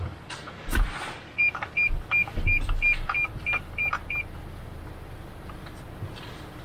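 Car's parking sensor beeping in a quick series of short, even high beeps, about three a second, warning of an obstacle close by, over the low rumble of the car's cabin. A single thump comes about half a second in.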